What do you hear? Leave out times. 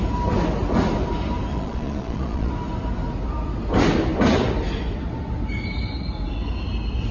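New York City subway train running along the station track with a steady, heavy rumble that slowly fades.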